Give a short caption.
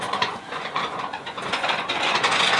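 A row of metal prayer wheels spun by hand one after another, rattling and grinding on their spindles as they turn.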